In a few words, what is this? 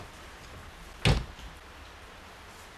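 knock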